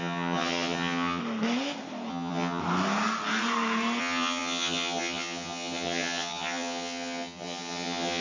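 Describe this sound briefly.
BMW E30 and E36 race car engines revving hard through drifts, the pitch sweeping up and dropping back again and again, with tyres squealing and skidding.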